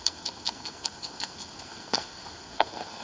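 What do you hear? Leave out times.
An opossum rummaging among a plastic bag and food packages.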